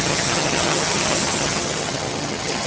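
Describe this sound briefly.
Ocean waves breaking and washing up the shore.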